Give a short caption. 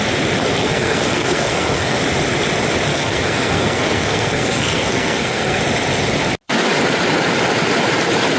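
Steady rushing of running water.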